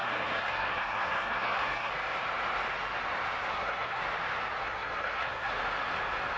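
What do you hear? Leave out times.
Container freight train rolling past: a steady rolling noise of wagon wheels on the track that holds level throughout.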